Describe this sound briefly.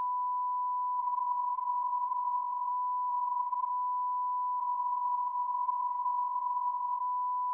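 Steady 1 kHz line-up tone recorded on videotape alongside colour bars, a single unbroken pitch held at constant level. It is the audio reference used to set recording and playback levels.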